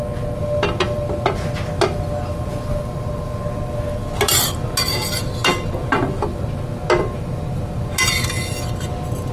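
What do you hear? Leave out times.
Metal spoon clinking and scraping against a stainless steel skillet as fried shallots are scooped out and laid on toasts, about a dozen scattered clinks over a steady low background hum.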